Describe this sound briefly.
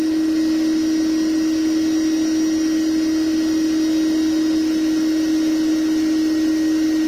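Bee vacuum running steadily, its motor giving a constant hum with a rushing hiss of air.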